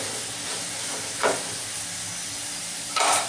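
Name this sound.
tongs and pan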